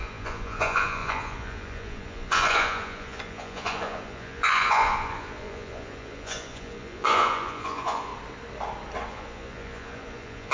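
A spoon clinking against a mixing bowl while stirring a thick batter: several sharp knocks a second or two apart, each with a short ringing tail.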